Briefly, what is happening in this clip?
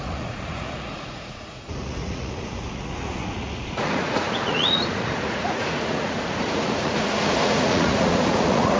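Ocean waves breaking on the shore, with wind on the microphone.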